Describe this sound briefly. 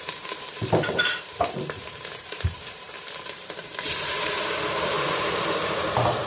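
Tomato paste sizzling in melted butter and oil in a hot stainless steel pot, stirred with a wooden spoon that knocks and scrapes against the pot.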